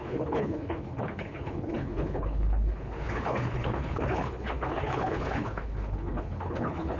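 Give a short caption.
A flock of domestic pigeons cooing while they bathe together in a shallow basin of water, with frequent quick wing flaps and splashes.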